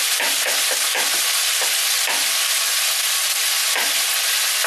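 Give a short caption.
Beef and vegetables sizzling steadily in a frying pan.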